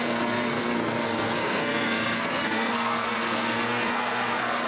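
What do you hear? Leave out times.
Snowmobile engine running under way.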